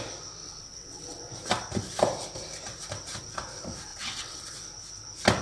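Hands patting and pressing a ball of naan dough flat on a floured marble countertop: scattered soft pats and taps, the loudest about five seconds in.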